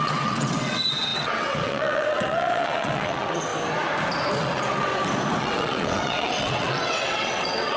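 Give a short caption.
A basketball bouncing on a hardwood gym floor during a children's game, with overlapping shouts from players and spectators echoing in the large hall.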